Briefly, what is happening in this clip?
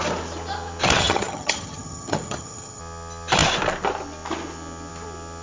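Table-tennis practice against a ball robot: sharp clicks of plastic table-tennis balls off the bat and bouncing on the table.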